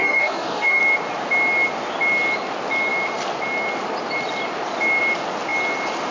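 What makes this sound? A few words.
reversing alarm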